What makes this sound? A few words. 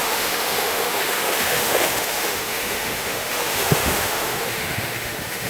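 waves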